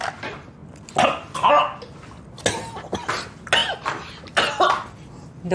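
A man coughing hard in a series of about six coughs, choking on a mouthful of food made hot with extra jalapeño.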